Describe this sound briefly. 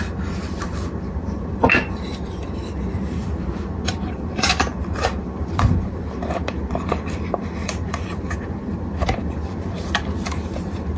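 Handling noise from a Leica M7 film camera body turned over in a cotton-gloved hand: faint rubbing and scraping with scattered light clicks and knocks.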